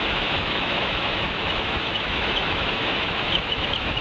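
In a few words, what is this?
eaglet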